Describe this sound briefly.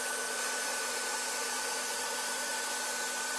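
Techspan Rion hot air plastic-welding tool running steadily, its blower giving an even rushing noise with a steady high whine. It is heating its mirror plate for butt welding.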